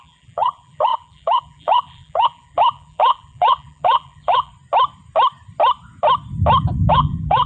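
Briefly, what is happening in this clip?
White-breasted waterhen calling.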